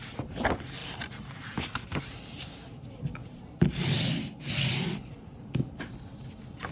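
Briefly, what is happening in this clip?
Stiff paper pattern sheet being handled and folded in half on a tabletop: rustling and rubbing, with scattered sharp knocks.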